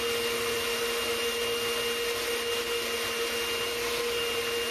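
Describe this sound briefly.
Countertop blender running steadily, puréeing boiled broccoli into a thicker, finer soup.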